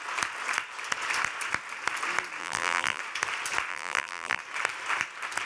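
Audience applauding. One person's sharp claps close by stand out above the crowd's steady clapping at about three a second.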